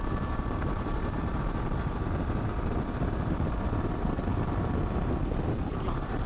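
Motorcycle riding at speed: heavy wind noise on the microphone over the engine and road noise, with a faint steady whine that fades out about four and a half seconds in.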